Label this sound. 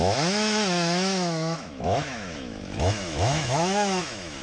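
chainsaw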